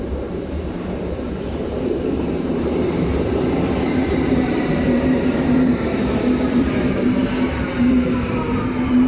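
Berlin U-Bahn class H01 electric train pulling into an underground station, its rumble growing louder as it comes alongside the platform. From about three and a half seconds in, several whines fall in pitch as the train slows to stop, over a steady hum.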